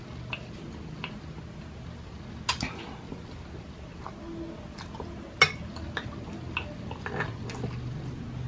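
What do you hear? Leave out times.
Close-up eating sounds: chewing of thick chocolate rice porridge (champorado), with a metal spoon clicking against a glass bowl a number of times.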